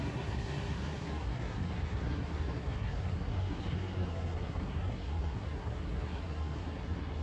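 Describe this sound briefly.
Metra diesel locomotive working under power as it pulls a commuter train away: a steady low engine drone with a wash of running noise.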